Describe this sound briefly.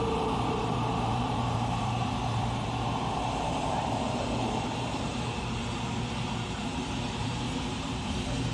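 Death metal band playing live through a PA: a loud, dense wall of distorted guitars and bass over drums, with growled vocals on top.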